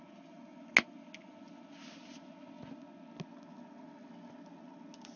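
HHO oxy-hydrogen torch setup running with a steady low hum. A sharp click about half a second in, and a smaller one about three seconds in.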